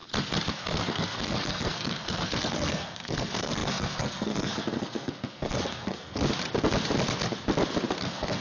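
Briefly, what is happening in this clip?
Fireworks grand finale at close range: mortar tubes launching aerial shells in rapid succession, launch thumps and shell bursts overlapping.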